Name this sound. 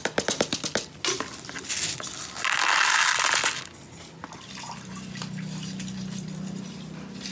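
metal parts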